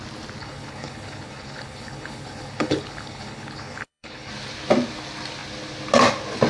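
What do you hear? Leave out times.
Pork steak and onions simmering faintly in a pan, with a few light clicks.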